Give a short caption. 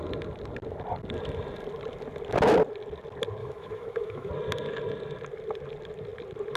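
Underwater sound picked up by a camera moving over a shallow coral reef.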